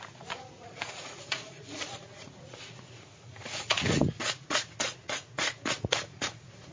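A steel spoon grinding paracetamol tablets to powder in a folded paper and scraping in a plastic bowl of wheat flour. It gives one heavy scrape about three and a half seconds in, then quick light scrapes at about five a second.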